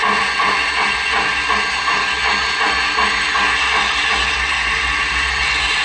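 G-scale model steam locomotive (USA Trains FEF-3) running under test: rhythmic steam chuffs from its sound decoder's loudspeaker come faster and faster until the beats blur together, over the steady low hum of the Pittman motor and gear drive turning the wheels.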